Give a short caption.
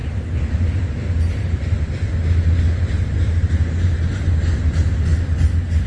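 MTH O27 toy train locomotives running steadily around three-rail track on conventional AC power. There is a continuous motor and wheel drone with a strong low hum.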